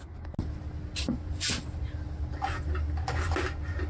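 Scattered light knocks and clicks of handling, with a faint steady hum underneath.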